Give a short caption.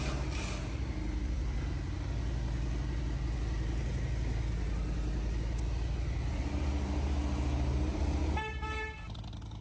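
Harley-Davidson Road Glide's V-twin engine running loud as the bike is ridden off.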